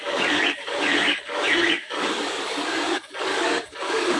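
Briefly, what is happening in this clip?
A servo-driven zipper slider bag making machine running at high speed.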